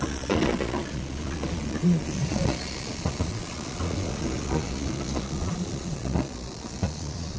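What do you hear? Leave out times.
Hong Kong Light Rail Phase IV car 1118, an electric light rail vehicle, running along depot track on a test run. It grows louder as it nears and passes, with scattered clicks and knocks from the wheels over rail joints and points.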